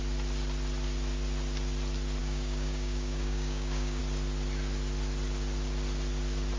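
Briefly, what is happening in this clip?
Steady electrical mains hum with hiss from the sound system, a low buzz made of several steady tones.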